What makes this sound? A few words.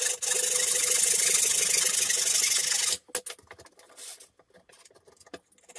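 hand saw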